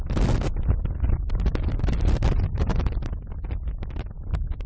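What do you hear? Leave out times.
Storm wind buffeting the microphone on the deck of an oil tanker in heavy seas, with a heavy low rumble of wind and breaking waves.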